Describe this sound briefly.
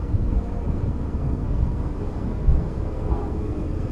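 Honda Transalp XL650V's V-twin engine running steadily at cruising speed, under heavy wind rush on the microphone.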